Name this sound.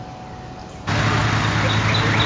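motor, bird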